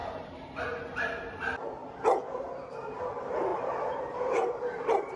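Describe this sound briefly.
Several shelter dogs barking and yipping over one another in the kennels.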